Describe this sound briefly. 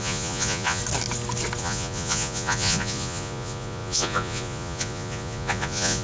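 Sparse light clicks and taps of small metal carburetor parts being handled as the choke thermostat cover of a Carter YFA carburetor is set and screwed down, over a steady low hum.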